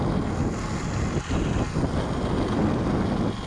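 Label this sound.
wind noise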